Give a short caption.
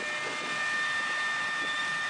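KRL electric commuter train passing close by, its wheels running over the rails, giving way to the steady noise of waiting motorcycles and traffic.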